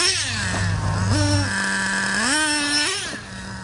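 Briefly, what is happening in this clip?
Traxxas Revo RC monster truck revving up and down over and over, with steadier stretches of held throttle between the revs.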